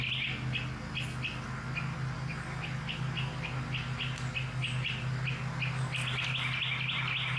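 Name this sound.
bird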